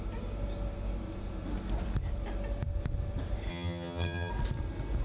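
Tram rolling slowly over street track, heard from the cab: a steady motor and wheel rumble, with a few sharp wheel clacks over rail joints about two to three seconds in and a short high ringing tone about four seconds in.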